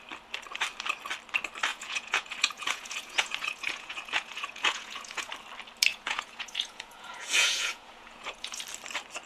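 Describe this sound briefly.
Close-miked wet chewing and mouth smacking of jjajang black-bean-sauce noodles and rice, with many small clicks throughout.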